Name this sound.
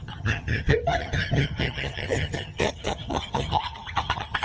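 laughter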